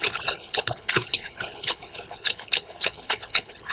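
Close-miked chewing of noodles in sauce: a steady run of quick, irregular clicks, several a second.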